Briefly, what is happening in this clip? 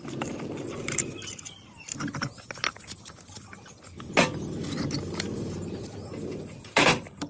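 Hand tools and small metal parts clinking and knocking against an old electric motor's casing as its terminal box and wiring are taken apart by hand. A handful of sharp clicks are spread through, with softer scraping and rustling in between.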